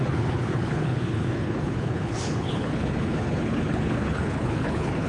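Steady low rumble of riding a scooter through city traffic: the scooter's engine and road noise, with buses and motorbikes around it. A short hiss comes about two and a half seconds in.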